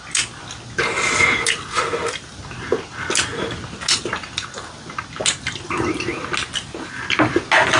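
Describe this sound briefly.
Two people eating curry rice: close-up wet chewing and mouth sounds, broken by sharp clicks.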